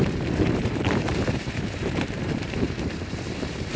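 Kick scooter tyres rolling over a wet gravel road with a steady crunch and crackle, with wind buffeting the microphone.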